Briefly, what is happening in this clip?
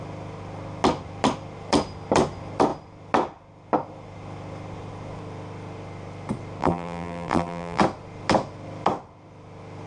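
Claw hammer striking green alder shiplap floorboards as they are fastened down: quick runs of sharp blows separated by pauses, over a faint steady hum.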